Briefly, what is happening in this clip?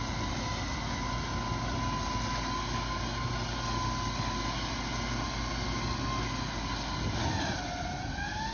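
Tractor-driven SaMASZ disc mower running, its spinning discs giving a steady whine over the tractor engine.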